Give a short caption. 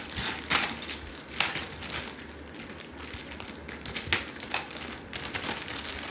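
Clear plastic packaging bag crinkling in irregular bursts as a toy AUG gun is unwrapped and handled by hand.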